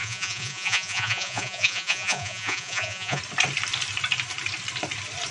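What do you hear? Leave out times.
Ingredients crackling and sizzling in hot oil in a small saucepan while a wooden spatula stirs them, with occasional knocks of the spatula against the pot. A steady low hum runs underneath.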